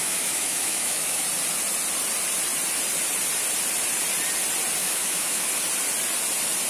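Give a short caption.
Steady rush of water from waterfall cascades pouring over rock into a pool.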